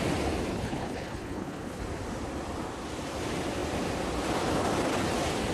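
Small waves breaking and washing up a sandy beach, a steady surf wash that swells at the start and again about five seconds in.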